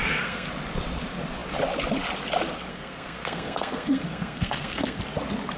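Small creek's water trickling and sloshing, with scattered light clicks and taps.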